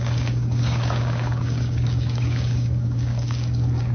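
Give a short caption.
Gloved hands mixing and squeezing red kimchi paste through julienned vegetables in a stainless steel bowl, in irregular wet strokes, over a steady low hum.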